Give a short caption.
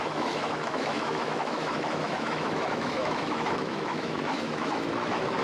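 Many Camargue horses' hooves clattering together on an asphalt road in a dense, steady clatter, with a crowd of people shouting and calling over it.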